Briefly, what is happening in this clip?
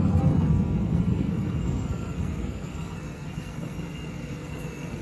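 Alstom Citadis tram pulling in and braking to a stop at close range: a rumble with a falling electric motor whine that fades as the tram comes to a halt.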